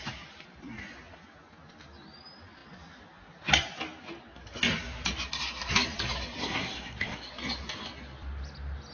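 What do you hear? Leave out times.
A 20-inch trials bike knocking and clattering on stone steps: scattered sharp knocks from hops and landings.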